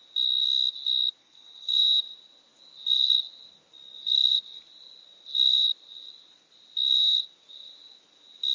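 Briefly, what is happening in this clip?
Cricket chirping.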